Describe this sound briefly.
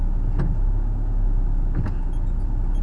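Car engine idling, heard from inside the cabin as a steady low hum.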